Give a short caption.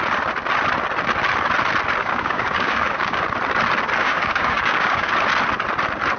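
Steady rushing noise of a passenger train running at speed, heard from an open coach window: wheels on the rails and the wind of travel.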